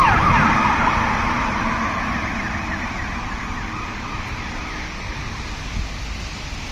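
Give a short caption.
Emergency vehicle siren in a wail.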